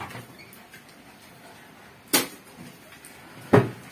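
Two short sharp knocks about a second and a half apart, over faint room tone.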